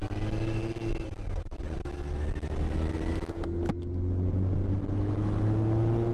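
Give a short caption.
Yamaha Fazer 600's inline-four engine under way, heard on board.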